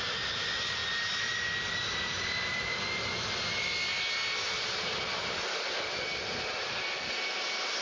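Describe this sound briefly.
Boeing 757 twin-jet airliner running its engines at high power on the runway, a loud steady jet roar with a high whine that climbs slightly in pitch.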